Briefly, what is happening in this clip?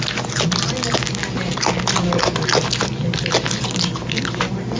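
A raccoon chewing dry Cheerios, an irregular run of sharp, crisp crunches.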